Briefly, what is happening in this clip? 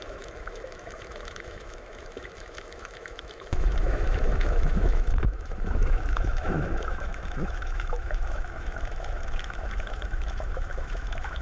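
Muffled underwater water noise, as picked up by a camera in a waterproof housing, with gurgling.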